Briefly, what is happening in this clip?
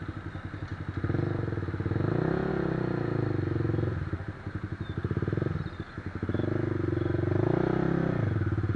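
Motorcycle engine running under way.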